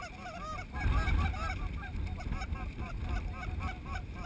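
A flock of snow geese calling: a constant chatter of short, high, overlapping honks, several a second, over low wind rumble on the microphone.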